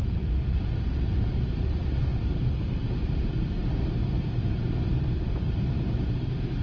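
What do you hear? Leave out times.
Steady low rumble of a car driving along a highway at road speed: engine and tyre noise.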